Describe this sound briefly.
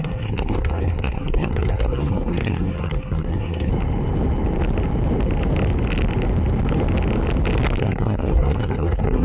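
Steady rush of wind buffeting the microphone of a camera on a road bike riding at speed, mixed with tyre noise on the tarmac.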